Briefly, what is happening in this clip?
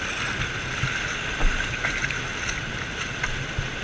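Whitewater rapids rushing steadily past a kayak, heard from on board, with scattered sharp ticks and knocks.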